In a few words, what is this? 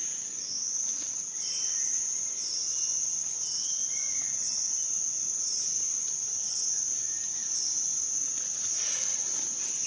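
insects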